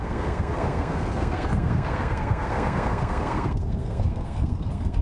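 Wind buffeting the microphone and the rumble of a bicycle riding among a group of cyclists. About four seconds in, the hiss drops away, leaving a fast, uneven rattling rumble as the bike rolls over cobblestones.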